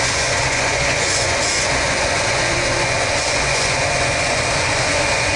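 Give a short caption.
EmBlaser laser engraver running through a raster engraving pass with its 3W diode laser: a steady mechanical whir and hum at an even level, with a constant high tone.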